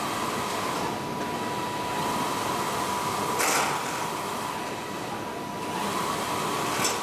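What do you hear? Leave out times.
HP wide-format inkjet printer printing.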